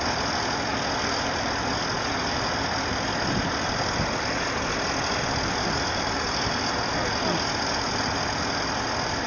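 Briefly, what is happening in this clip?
Kirovets K-700 tractor's diesel engine running steadily.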